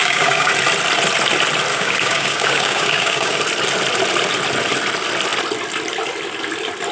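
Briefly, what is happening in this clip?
Churned milk pouring in a steady stream from the neck of a goat-skin butter churn into an aluminium pot, splashing into the liquid already there.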